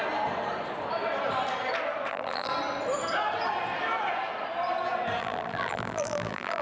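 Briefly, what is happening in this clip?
Live basketball game sound in a school gym: the ball bouncing on the hardwood floor amid indistinct voices of players and spectators, echoing in the large hall.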